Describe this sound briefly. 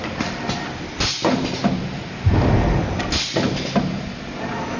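Automatic wire star-frame machine for spider strainers running through its cycle: clicking and clunking of the wire feed and indexing fixture.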